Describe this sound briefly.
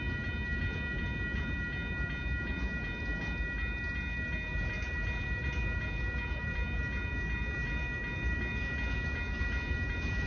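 Freight cars of a Union Pacific train rolling steadily past over a grade crossing, their wheels rumbling and clattering on the rails. A steady high ringing runs over it.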